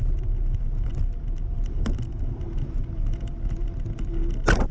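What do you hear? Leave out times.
Wind buffeting a camera microphone high on a parasail, a steady low rumble with faint voices through it now and then.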